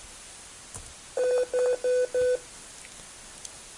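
Linux `beep` command sounding the PC speaker: four short, identical 500 Hz beeps in quick even succession over about a second. The pcspkr driver is now loaded and the beep works.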